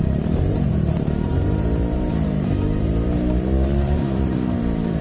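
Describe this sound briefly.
Vespa S 150 3V's single-cylinder four-stroke engine through an Ixil IXrace M9 full-system exhaust with its dB killer fitted. It idles.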